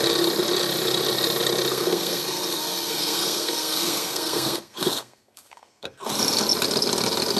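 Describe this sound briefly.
Electric drill boring out the rivets that hold a snowmobile's running board, the bit cutting through the rivet heads. It runs in several goes.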